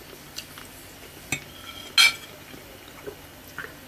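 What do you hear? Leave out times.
Metal knife and fork clinking and scraping on a ceramic dinner plate.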